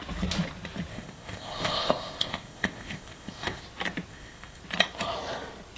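Hands working a rubber weather boot over the back of a metal H4 headlight housing: scattered sharp clicks and taps with short stretches of rubbing as the rubber is stretched and pushed on.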